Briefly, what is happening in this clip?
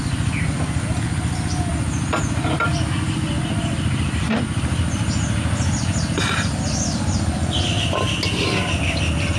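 Wood fire crackling in a clay hearth under an iron wok, with a few sharp pops and knocks.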